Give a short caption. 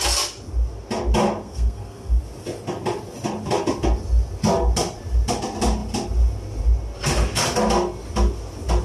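A pot of sinigang soup boiling vigorously on a gas stove: irregular bubbling, popping and crackling over a steady hiss.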